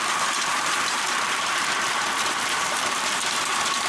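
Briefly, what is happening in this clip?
A 1943 John Deere A's two-cylinder engine running steadily as it pulls a 1920s McCormick-Deering ground-driven grain binder, with a light, quick clatter of the binder's gears and chains over it.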